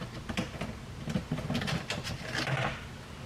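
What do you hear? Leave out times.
Thin clear plastic clamshell container of salad greens being handled and opened: irregular crackles, snaps and sharp taps of the plastic, with scattered knocks.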